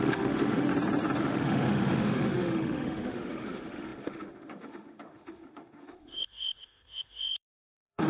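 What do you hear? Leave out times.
Steady engine-like running sound for a toy tractor pulling a trolley; it fades out, five short high beeps follow in quick succession, it cuts to silence for a moment, and the loud running sound starts again.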